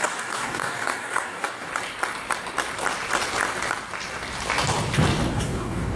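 Audience applauding, with distinct hand claps about three or four a second that die away about four seconds in. A dull thump comes about a second later.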